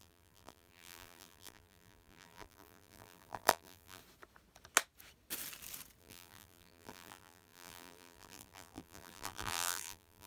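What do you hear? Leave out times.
Plastic multi-disc DVD case being handled: a series of sharp clicks and snaps from the hinged disc trays and case, mixed with several sliding, scraping rustles of plastic and cardboard.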